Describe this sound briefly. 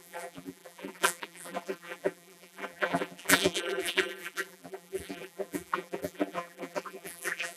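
Close-miked eating sounds: a man biting and chewing mouthfuls of a dumpling hot pot meal, with many quick wet mouth clicks and smacks.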